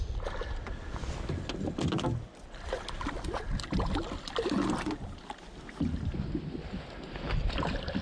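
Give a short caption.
Water splashing and sloshing.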